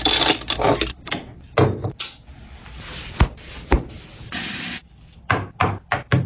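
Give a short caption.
A run of close-up household handling sounds.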